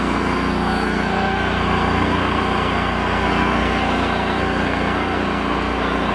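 Passenger motorboat's engine running steadily under way, an unchanging mechanical hum at a constant pitch.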